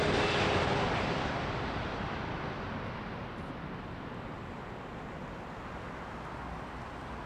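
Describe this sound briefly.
Jet airliner passing low overhead on its landing approach.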